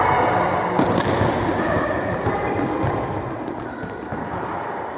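Several handballs bouncing on a sports hall floor in irregular, overlapping bounces, with children's voices mixed in.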